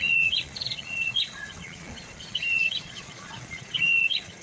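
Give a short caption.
Tailorbird (sold as prenjak lumut) calling.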